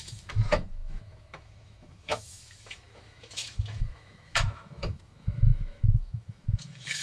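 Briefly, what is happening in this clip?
Hands handling tools and small hardware at a wooden bed frame: a run of light clicks, taps and knocks on wood and metal.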